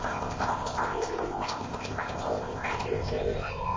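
Players' shouts and calls on an Australian rules football ground, short pitched cries coming more often from about a second in, over a steady low rumble of wind on the microphone.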